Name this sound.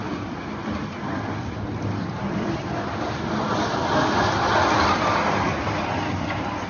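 kiddie train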